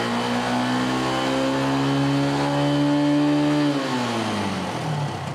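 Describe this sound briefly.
Motorcycle engine revved.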